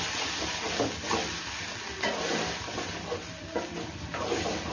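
Onions and spice paste sizzling in hot oil while being stirred with a metal spatula in a metal pot; a little water has just been added so the spice paste doesn't burn.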